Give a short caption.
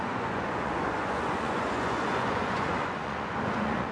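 Busy road traffic, with cars passing close by, engine hum and tyre noise.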